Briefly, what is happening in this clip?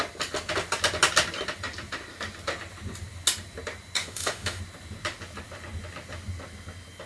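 Irregular clicks and knocks of a Roomba's plastic housing being handled and its screws worked with a screwdriver.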